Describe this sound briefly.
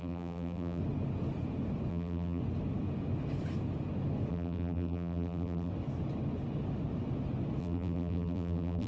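Running noise of a Shinkansen high-speed train heard inside the passenger cabin: a steady rumble with a low hum.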